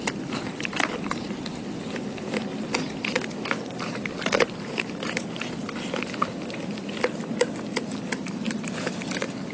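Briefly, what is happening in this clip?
A Doberman chewing a raw pig ear: irregular sharp crunches and snaps as her teeth work through the cartilage, with quieter gnawing between them.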